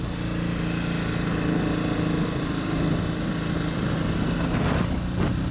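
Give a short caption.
Suzuki DR650RSE's single-cylinder four-stroke engine running while the motorcycle is ridden along the road, with wind buffeting the microphone.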